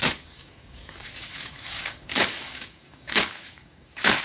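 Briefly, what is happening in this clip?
Machete strokes chopping through weeds and brush: sharp, irregular chops.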